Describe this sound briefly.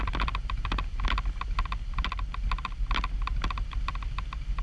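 Wind buffeting the microphone of a moving camera, with wheels rattling over a gravel road.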